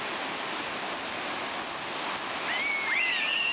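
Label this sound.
surf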